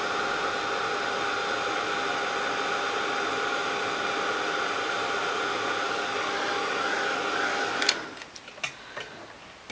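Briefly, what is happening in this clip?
Handheld craft heat tool running with a steady blowing hiss and a constant motor hum, heating gold embossing powder on the stamped images.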